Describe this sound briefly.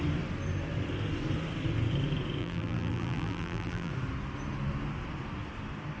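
City street traffic: cars, taxis and motorcycles driving past in a steady rumble.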